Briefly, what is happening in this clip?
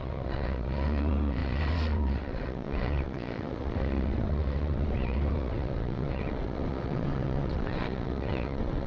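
Motorcycle engine running and revving unevenly in low gear, its pitch rising and falling, over the steady rush of stream water at a water crossing.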